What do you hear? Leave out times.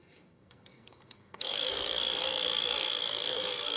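Toy hammer drill buzzing in four short bursts.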